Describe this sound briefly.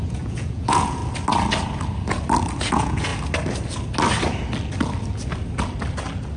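Small rubber handball being slapped by hand, bouncing on concrete and smacking a cinder-block wall during rallies.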